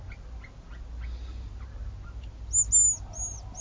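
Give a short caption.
Hazel grouse singing.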